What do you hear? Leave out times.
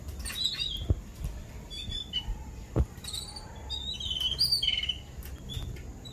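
A group of babblers chattering.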